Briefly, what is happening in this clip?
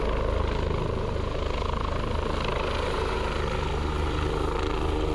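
Helicopter climbing away after lifting off, heard from the ground: steady rotor noise.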